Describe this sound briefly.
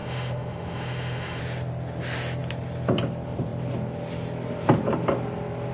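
Combination wrench clinking against a VW Rabbit's outer tie rod as it is fitted onto the tie rod's jam nut.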